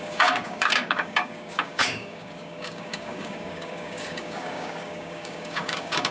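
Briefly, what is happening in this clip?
Steel pry bar clinking and knocking against the truck's front axle and frame as it is levered to shift a part that won't move, in two spells of quick sharp clicks.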